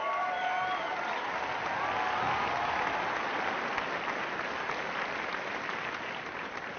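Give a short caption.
Audience applauding.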